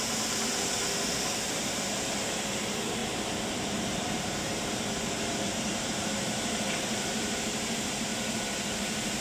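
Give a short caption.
Coated-paper slitter rewinder running steadily as it slits the paper web into narrow rolls: a constant mechanical hum under an even hiss.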